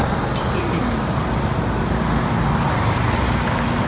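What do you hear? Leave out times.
Steady engine hum and road noise of a moving road vehicle, heard from inside it.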